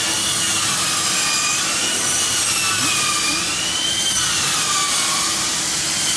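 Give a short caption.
Six-station drilling machine running, its drills working short profiles, with a steady hiss and a few sharp clicks.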